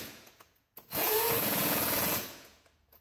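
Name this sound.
impact wrench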